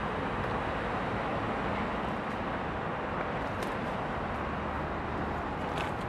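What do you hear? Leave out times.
Steady background hum of the surrounding city.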